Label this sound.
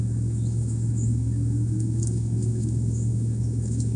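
rumble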